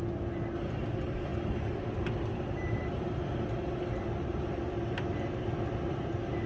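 Rooftop packaged air-conditioning unit running: a steady machine hum with a constant mid-pitched tone, and a few faint short high beeps.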